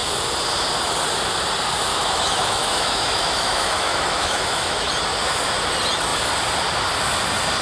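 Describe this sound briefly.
Steady outdoor background hiss by a railway line, with faint high chirps, probably birds or insects.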